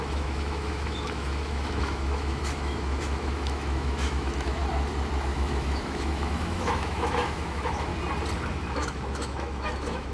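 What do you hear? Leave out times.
Shantui crawler bulldozer's diesel engine running steadily under load as it pushes sand, with scattered clanks from its steel tracks.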